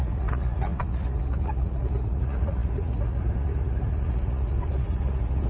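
Brush fire truck's engine running as the truck drives, a steady low rumble heard from inside the cab, with scattered small clicks and rattles.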